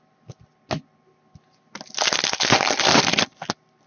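A stack of hockey trading cards handled in the hand: a few light clicks, then about a second and a half of dense rustling as the cards are slid and shuffled against each other.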